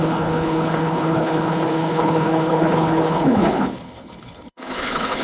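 Stepper motors of a homemade CNC scroll-saw rig driving its axes: a steady whine made of several tones. About three and a half seconds in the pitch glides down as the move slows, and near the end it cuts off abruptly, leaving a quieter hum.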